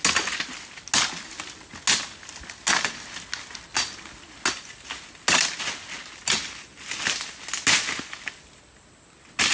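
Machete blows chopping into palm stems and brush, a crisp hit about once a second. After a short pause near the end, a quicker run of three or four hits follows.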